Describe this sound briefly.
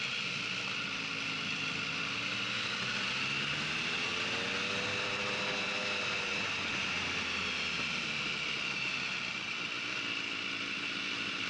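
Motorcycle engines running on a track at speed, the revs rising and falling repeatedly through corners and gear changes.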